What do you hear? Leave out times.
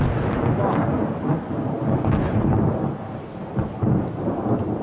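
Thunder during a rainstorm.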